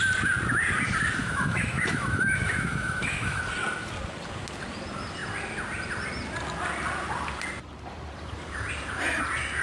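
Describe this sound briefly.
Birds chirping and calling in several bouts.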